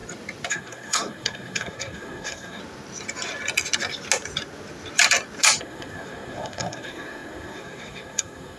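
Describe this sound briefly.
Small plastic clicks and taps as a Plarail toy wagon's wheelsets and body are fitted onto its black chassis by hand, with a soft rustle now and then.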